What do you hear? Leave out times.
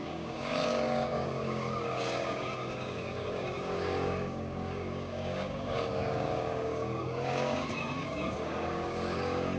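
Truck engine revving hard over and over while driving through a mud pit.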